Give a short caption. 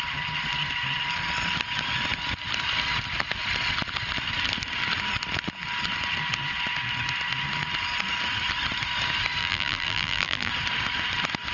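Onboard sound of a Vaterra Twin Hammers electric RC truck driving over rough dirt and grass. The motor and drivetrain whine rises and falls again and again with the throttle, over a constant rattle and rumble from the chassis and tyres, with a thin steady high tone running underneath.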